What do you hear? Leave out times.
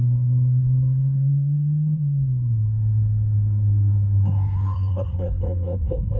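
A Honda S2000's four-cylinder engine droning through a Skunk2 MegaPower cat-back exhaust, heard inside the cabin while driving.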